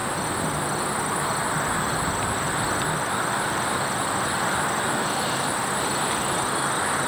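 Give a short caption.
Steady rushing background noise with no speech and no distinct events, with a faint low hum early on.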